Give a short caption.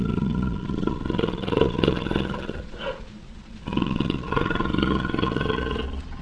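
Jaguar calling.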